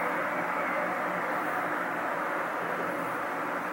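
Steady background hum with a few faint steady tones in it, even throughout, with no distinct events.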